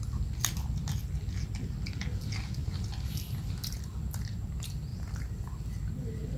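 Macaque biting into and chewing small green fruits: faint, scattered crisp cracks as the husks split, with one sharper crack about half a second in.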